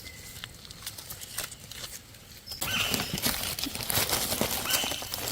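Dry leaf litter rustling and crackling as it is disturbed, starting about three seconds in after a near-quiet stretch of faint clicks.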